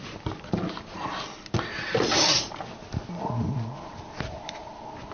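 Light clicks and knocks of a perfboard being handled and set into a circuit-board holder, with a short hissy rush near the middle as the loudest sound.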